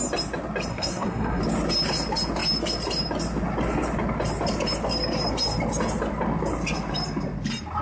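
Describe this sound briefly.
Case 650K crawler dozer's diesel engine running as the machine travels, its steel tracks clanking over the sprocket and rollers.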